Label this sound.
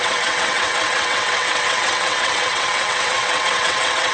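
sewing machine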